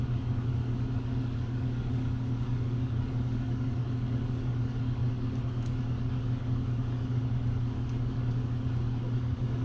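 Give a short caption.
A steady low machine hum runs throughout, with a few light clicks and taps of metal parts: a block and a clamp being set against an angle plate on the surface plate.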